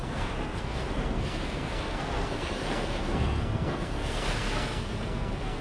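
Wind buffeting the microphone over the steady rush and splash of sea water along a moving boat's hull.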